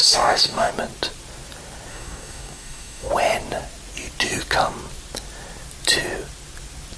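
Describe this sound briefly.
A person whispering in soft phrases broken by short pauses, with strong hissing on the s sounds.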